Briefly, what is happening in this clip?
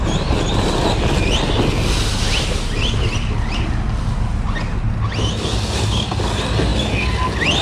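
Losi Lasernut RC truck's electric motor whining in many short rising sweeps as the throttle is punched on and off, over a steady low rumble.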